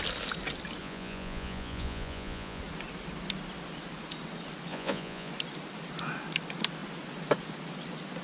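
A hooked bass splashing briefly at the surface beside the boat, then mostly quiet with scattered small sharp clicks and ticks as the fish is lifted out on the line and handled by the lure.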